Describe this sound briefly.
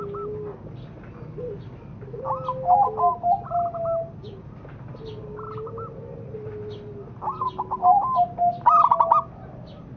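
Zebra dove (perkutut) cooing.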